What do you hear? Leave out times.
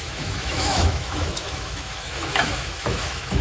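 Beef and tomato mixture frying and sizzling in a pot while a wooden spoon stirs and scrapes through it, knocking against the pot.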